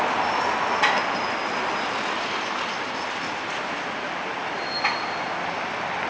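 Tram running away along street track, its rumble slowly fading, with two sharp clacks from the wheels and rails about a second in and about five seconds in, each with a brief high ring.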